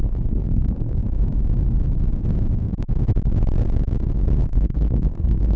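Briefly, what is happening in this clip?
Loud, continuous low rumble of a soundtrack slowed sixteen times and bass-boosted, pushed close to full scale throughout.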